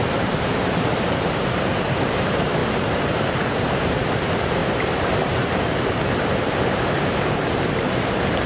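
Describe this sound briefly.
River rapids and a weir waterfall rushing, a steady loud roar of water.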